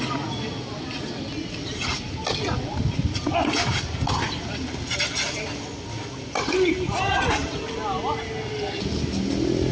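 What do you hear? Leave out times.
Tennis rackets hitting the ball in a doubles rally.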